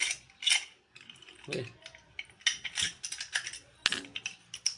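Small metal padlock being handled: a run of sharp metallic clicks and short rattles, irregular and close together.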